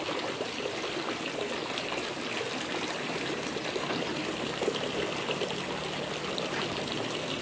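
Steady trickle of running water, cutting out abruptly just before the end.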